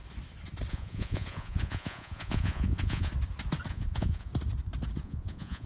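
A horse's hooves thudding in a rapid rhythm on sand arena footing as it canters toward and over a show jump, the thuds growing louder about halfway through.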